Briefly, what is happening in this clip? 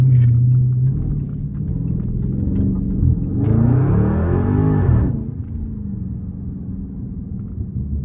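Dodge Charger Scat Pack's 392 HEMI V8, heard from inside the cabin.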